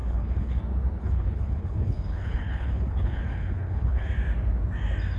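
A crow cawing four times in quick succession in the second half, harsh evenly spaced calls, over a steady low rumble.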